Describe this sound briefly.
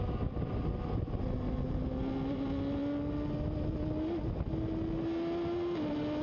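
Reynard Inverter sports prototype's engine heard from its open cockpit, held at high revs on a straight.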